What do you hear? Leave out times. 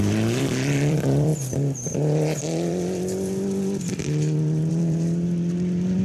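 Rally car engines at full throttle, each climbing in pitch through the gears, with a sudden drop at every gear change. There are several separate passes.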